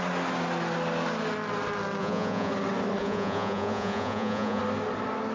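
A pack of race cars going by one after another, with several engine notes overlapping. Their pitch falls slightly as they pass.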